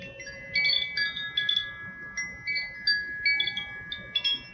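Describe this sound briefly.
Two hand-held cylindrical chimes, swung gently so their inner clappers strike the tuned rods. The result is an irregular, continuous cascade of bright tinkling notes that ring on and overlap.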